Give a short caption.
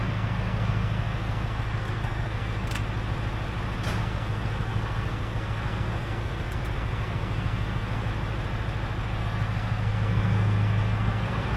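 Ford 7.3 L Power Stroke turbo-diesel V8 idling steadily, running after a no-start traced to a painted-over starter solenoid relay.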